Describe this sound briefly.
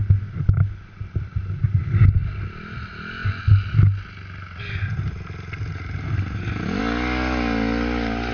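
Small off-road motorcycle climbing a rocky trail.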